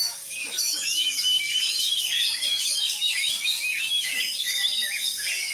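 Many caged songbirds singing at once: a dense, overlapping chorus of rapid chirps, whistles and trills that goes on without a break.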